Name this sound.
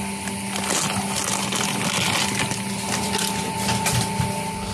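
baking paper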